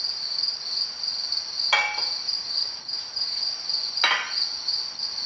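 Two metal clanks about two seconds apart, each ringing briefly, as engine cylinder sleeves are set down on a steel-topped welding table. Crickets chirp steadily underneath.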